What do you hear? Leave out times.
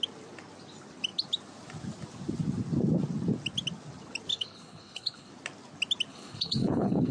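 European goldfinch calling.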